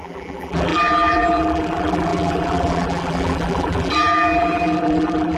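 The Sapporo Clock Tower's bell striking twice, about three seconds apart, each stroke ringing on and fading slowly.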